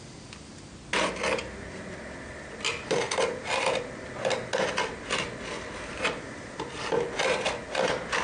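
A blade drawn again and again along a steel ruler, cutting a coarse black sheet: a series of short, uneven scraping strokes, about fifteen of them, starting about a second in.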